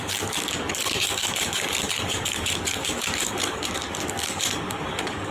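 A plastic coffee pouch being emptied into a bowl: a rapid, irregular run of light crackly ticks that thins out near the end.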